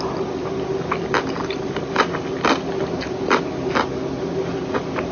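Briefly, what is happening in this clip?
Close-up chewing with sharp, irregular crunches: someone eating crisp yellow pickled radish (danmuji). A steady low hum runs underneath.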